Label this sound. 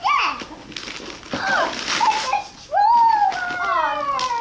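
child voice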